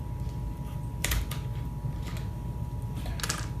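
A few light plastic clicks as the screw cap of a plastic soda bottle is twisted off and set down on the countertop.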